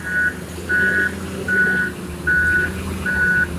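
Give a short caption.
Wheel loader's diesel engine running while the loader reverses.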